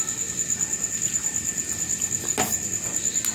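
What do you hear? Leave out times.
Crickets chirring in a steady, fast-pulsing high trill.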